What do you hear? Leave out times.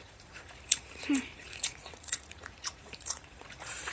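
Close-up eating sounds at a meal of udon and rice: chewing and mouth noises with scattered sharp clicks.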